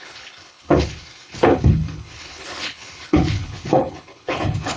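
Heavy wooden floor timbers knocking and thudding as they are lifted, carried and dropped in the stripped hull: about five sharp knocks with short rustles between.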